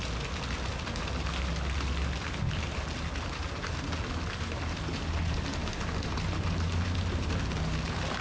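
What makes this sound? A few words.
ambience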